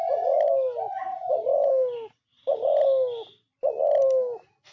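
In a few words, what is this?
dove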